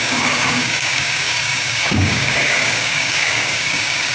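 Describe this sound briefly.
Small pancakes frying in butter in a frying pan, a steady sizzle.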